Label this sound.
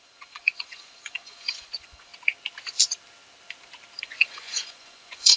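computer keyboard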